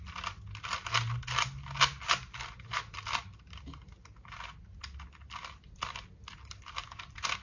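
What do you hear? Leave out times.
Rubik's cube layers being turned by hand.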